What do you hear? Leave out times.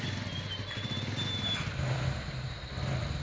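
Motorcycle engine running as the bike rides along.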